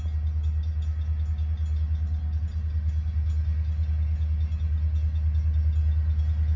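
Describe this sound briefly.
Diesel locomotive approaching on a freight train.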